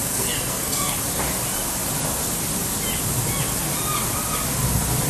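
Distant thunder rumbling low, swelling in the middle, under scattered short bird calls.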